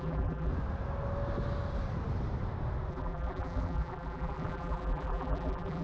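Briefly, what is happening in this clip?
Steady road and wind noise from a car driving along a city street: a deep rumble with wind buffeting the microphone.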